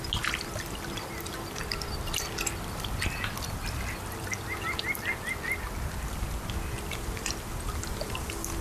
Trail, Ouabache State Park, Bluffton, IN, USA - Birds on Trail 3, Ouabache State Park (sound recording by Izzy Irelan and Grant Reasoner)
Audio recorded by Izzy Irelan and Grant Reasoner. Birds on Trail 3 in Ouabache State Park, Bluffton, IN. Recorded at an Arts in the Parks Soundscape workshop at Ouabache State Park, Bluffton, IN. Sponsored by the Indiana Arts Commission and the Indiana Department of Natural Resources.